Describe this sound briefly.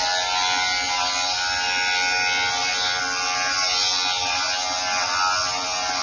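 Corded electric hair clippers buzzing steadily as they are run over a man's scalp, shaving his head.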